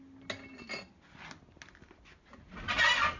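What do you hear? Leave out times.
Metal hand tools and parts clinking on a steel workbench.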